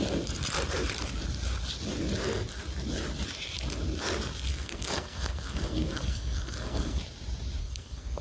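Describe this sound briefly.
Flaky layered croissant pastry crackling and crunching as gloved hands tear it apart.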